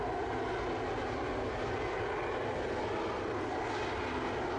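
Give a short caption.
McDonnell Douglas MD-80-series jet's rear-mounted Pratt & Whitney JT8D turbofans at takeoff thrust during the takeoff roll, loud and steady.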